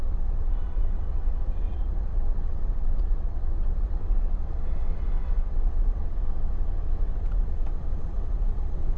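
Steady low rumble of a car idling in stopped traffic, heard from inside the cabin. Faint, brief high tones come through twice.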